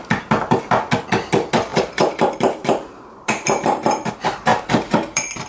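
Metal fork jabbing Oreo cookies against the bottom of a ceramic mug to crush them: rapid knocks and clinks, about seven a second, with a brief pause about two and a half seconds in.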